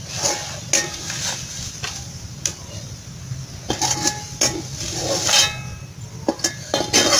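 A metal spoon clinking and scraping against a ceramic plate in irregular strikes as cut vegetable pieces are pushed off it. Some clinks leave a brief ringing tone.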